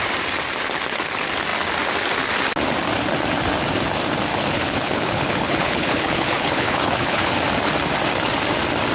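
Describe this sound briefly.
Heavy rain falling steadily.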